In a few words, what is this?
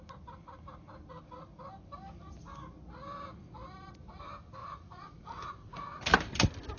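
chicken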